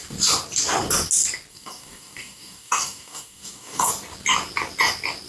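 Close-miked eating: a bite into a soft-bun hot dog, then chewing with wet mouth clicks and smacks. The sounds come in a cluster at the start, pause briefly, then pick up again as short clicks.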